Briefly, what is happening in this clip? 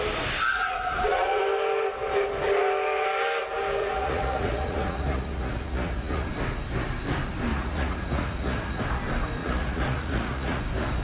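Canadian National steam locomotive working as it approaches, its exhaust chuffing steadily over the rumble of the train.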